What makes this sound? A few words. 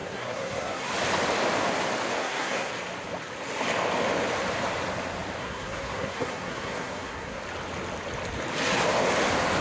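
sea waves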